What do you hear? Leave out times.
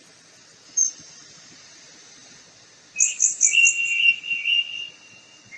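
Birdsong over a steady high insect chorus.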